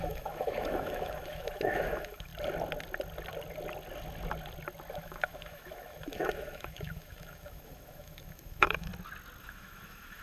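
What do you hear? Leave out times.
Muffled water sloshing and lapping against an action camera's waterproof housing, with scattered sharp taps and clicks.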